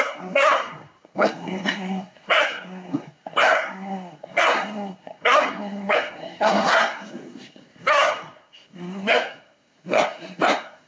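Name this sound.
dog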